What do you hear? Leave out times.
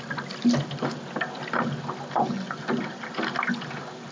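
Paddle strokes in the water: irregular splashes and drips.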